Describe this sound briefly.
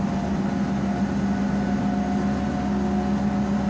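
Cabin noise of a 2008 MAN Lion's Classic CNG city bus under way: an engine drone under a noisy rear-differential whine. Several steady tones slide slowly up and down with road speed.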